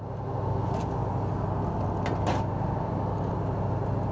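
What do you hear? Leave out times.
Wooden mallet striking galvanized steel sheet over an angle-iron edge, folding it into the side of a tray.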